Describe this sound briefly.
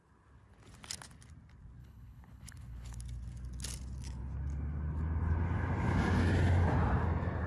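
A road vehicle approaching and passing.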